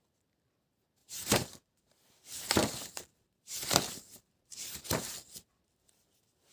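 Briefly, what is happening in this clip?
Pages of a spiral-bound sketchbook being turned by hand one after another.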